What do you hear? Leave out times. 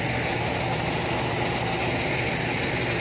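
Heavy diesel engine idling steadily, its low drone unchanging.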